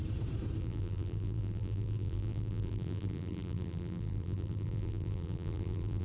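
Diesel locomotives of an approaching Canadian Pacific freight train running steadily, a low engine rumble with a deep, even hum. The lead units are GE AC4400CW diesels.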